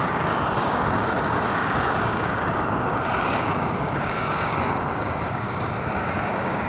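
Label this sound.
jet engine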